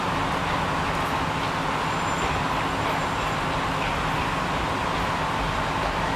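Guideway bus's diesel engine running steadily, a constant drone under steady traffic noise.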